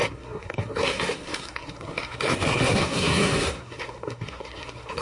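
Packing tape being ripped off a cardboard box: one long, loud tearing rip lasting about a second, about halfway through, amid rustling and knocking of cardboard being handled.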